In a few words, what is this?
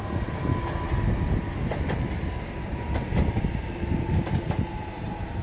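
train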